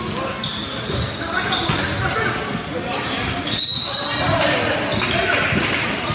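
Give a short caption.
Basketball game in a large gym: a ball bouncing on the court in scattered knocks, under indistinct calling voices of players and spectators.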